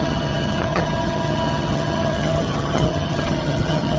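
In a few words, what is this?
diesel engine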